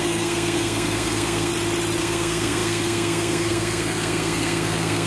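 Swaraj 963 tractor's diesel engine idling steadily, a constant low throb with no revving.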